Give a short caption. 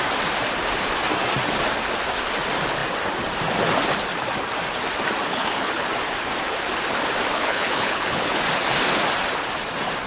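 Sea waves breaking and washing up a sandy beach.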